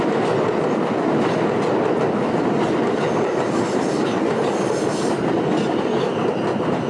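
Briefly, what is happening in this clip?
New York City subway train of R160 cars running on the elevated track.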